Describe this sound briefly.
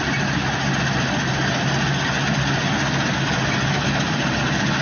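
CLAAS Crop Tiger 40 combine harvester running steadily at work harvesting mustard, its engine and threshing machinery making a continuous hum.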